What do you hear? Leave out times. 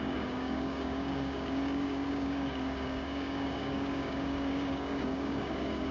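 Biplane's piston engine and propeller droning steadily in flight, the pitch dipping and rising a few times.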